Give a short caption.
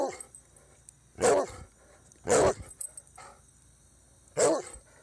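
Treeing Walker Coonhound barking.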